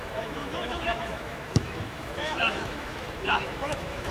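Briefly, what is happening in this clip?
Voices calling and shouting during a football match, in scattered bursts, with a few sharp thuds of the ball being kicked.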